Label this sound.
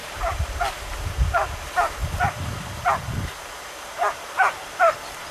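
dog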